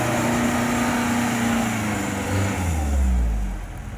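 Off-road jeep's engine running under load as it climbs a steep dirt slope, with a deep low rumble setting in about three seconds in.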